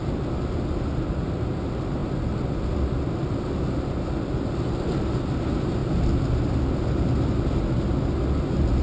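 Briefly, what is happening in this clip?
Steady low rumble of a car driving at road speed, tyre and engine noise heard from inside the cabin.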